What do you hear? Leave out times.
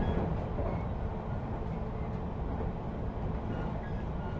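Electric local train heard from inside the carriage, running over a steel truss railway bridge.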